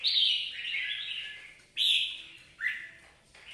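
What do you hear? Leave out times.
Caged red-whiskered bulbul singing a long run of short, loud warbling phrases, one after another with brief pauses between them.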